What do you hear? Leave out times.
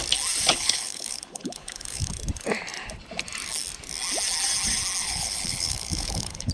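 Spinning reel being cranked while fighting a hooked fish on a bent rod: the reel's gears whir in spurts.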